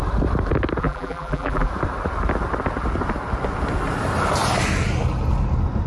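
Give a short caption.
Car cabin road noise as the car drives slowly: a steady low rumble.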